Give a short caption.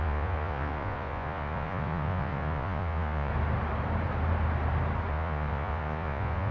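Distant diesel locomotive engine running, a low rumble that drifts up and down in pitch.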